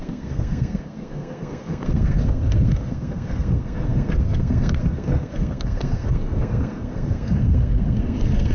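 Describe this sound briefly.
Mountain bike riding fast over a leaf-covered dirt trail.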